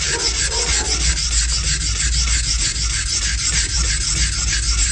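Steel blade of a Victorinox Huntsman pocket knife scraping back and forth across the 1000-grit face of a combination whetstone in quick, even strokes. The coarse grit is grinding the edge down far enough to raise a burr.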